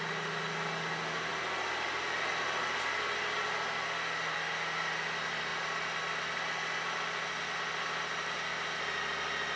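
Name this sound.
motorcycle engine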